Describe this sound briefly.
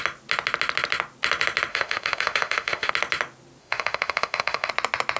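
Typing on a Qwertykeys QK80 custom mechanical keyboard with lubed Bsun Raw linear switches, a polycarbonate plate, full foam and PBT keycaps.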